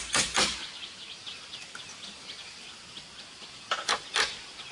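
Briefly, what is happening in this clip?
Claw hammer driving nails into wooden planks.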